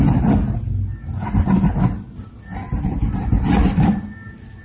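Kitchen knife scoring a whole Asian seabass on a plastic cutting board: several short slicing strokes through the skin and flesh, the blade knocking the board, the strongest near the end.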